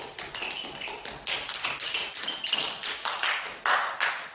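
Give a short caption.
A dancer's feet tapping and stamping on a stage floor.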